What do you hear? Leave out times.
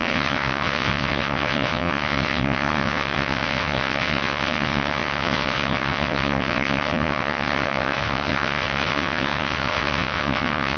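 Express train running at speed across a steel truss bridge: a steady rush of wheel and track noise with light rattles, mixed with wind on the microphone.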